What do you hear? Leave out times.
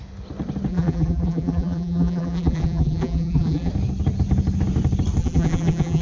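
Tow vehicle's engine running steadily with a low rumble while the jon boat rides its trailer down the ramp and into the water.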